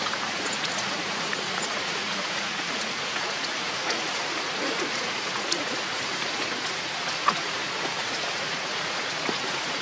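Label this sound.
rain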